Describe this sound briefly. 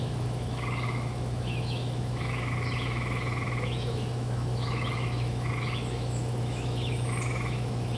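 LG Inverter V ductless mini-split outdoor unit running, its inverter compressor and condenser fan giving a steady low hum, with birds calling and chirping in the background.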